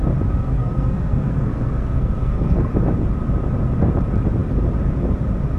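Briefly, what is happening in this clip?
Ferry under way: a steady low drone from the ship's engines with wind buffeting the microphone.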